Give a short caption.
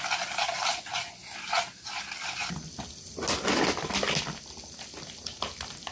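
Hot fat sizzling in a metal frying pan as flour is stirred into it with a metal spoon.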